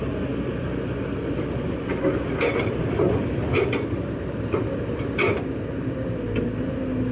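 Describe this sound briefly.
Kobelco SK200-8 crawler excavator working: diesel engine running under load with hydraulic whine that changes pitch as the boom and bucket move.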